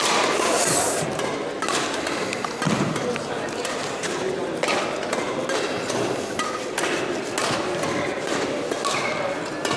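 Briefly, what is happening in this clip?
Badminton rackets hitting shuttlecocks during warm-up.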